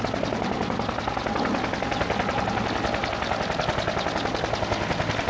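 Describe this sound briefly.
Fuji-Bell 204B-2 helicopter hover-taxiing, its two-bladed main rotor beating in a rapid, steady rhythm.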